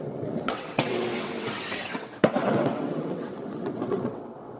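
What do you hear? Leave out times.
Skateboard trucks grinding down a metal handrail in repeated tries.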